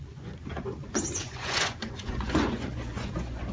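Packaged cat food and toy boxes being handled and lifted out of a cardboard shipping box: rustling with a few light knocks, and a short high chirp about half a second in.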